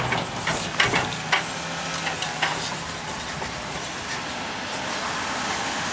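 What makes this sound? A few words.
excavator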